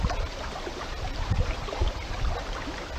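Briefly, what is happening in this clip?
Wind on an outdoor camera microphone.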